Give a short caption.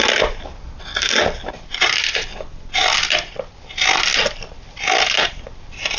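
Long-handled hook knife carving out the inside bottom of a green-wood bowl.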